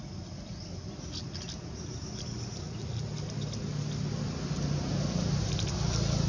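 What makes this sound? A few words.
rumble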